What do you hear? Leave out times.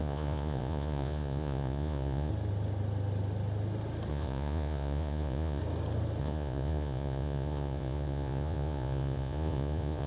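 Motorcycle engine running steadily while riding along a rough forest track.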